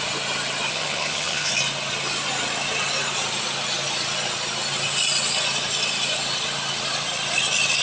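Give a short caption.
Small engine-driven power sprayer running steadily, with the hiss of a high-pressure jet from a long spray lance being directed over a durian tree.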